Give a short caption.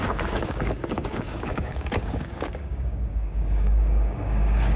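Handling of a nylon bag holding lawn bowls: fabric rustling with a run of small knocks and clicks.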